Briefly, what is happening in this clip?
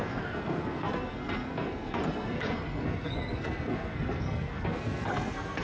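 R68 subway train departing past the platform: a fast, steady clatter of wheels over rail joints with brief wheel squeals.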